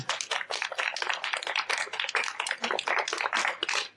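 Applause from a small group of people, with a brief voice right at the start.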